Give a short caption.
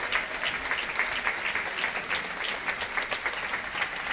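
Theatre audience applauding: dense, steady clapping from a large crowd in a hall.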